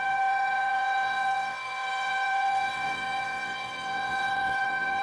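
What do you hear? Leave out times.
Federal Signal 2001-SRNB rotating electromechanical siren sounding a steady single-tone alert, its loudness swelling and fading as the horn turns.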